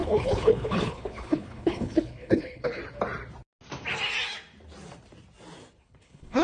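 A dog's short whiny notes mixed with scuffling. After a break, a cat meows once near the end, a single meow that rises and then falls in pitch, the loudest sound here.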